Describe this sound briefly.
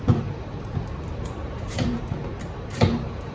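Kitchen handling noise: a few scattered short knocks and clicks over a low steady hum.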